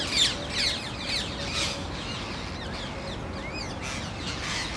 Garden of Remembrance, London Borough of Lewisham, London, UK - Ring-necked Parakeet roost quietening as night falls
As darkness falls the parakeets quieten down. There is still a lot of flying around but less screeching and squawking.
14 August 2013